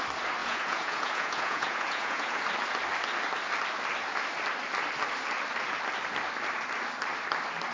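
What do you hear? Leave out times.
Audience applauding steadily.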